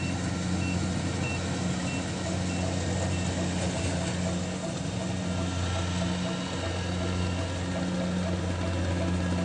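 Kubota DC70 Plus combine harvester's diesel engine running steadily. A warning beeper on the machine sounds short high beeps, about one every half second, stopping about three and a half seconds in.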